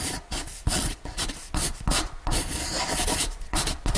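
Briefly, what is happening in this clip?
Writing on paper: quick, irregular scratching strokes with brief pauses.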